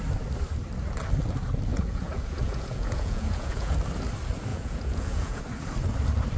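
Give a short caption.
Wind buffeting the microphone during a ski run through fresh powder, with the hiss of skis sliding through the snow coming and going.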